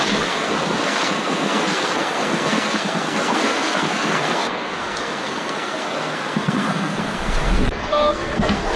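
Steady rush and slosh of water as people wade knee-deep up the Virgin River, the current splashing around their legs.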